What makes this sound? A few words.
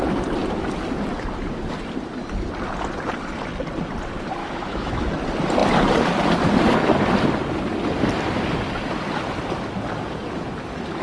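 sea waves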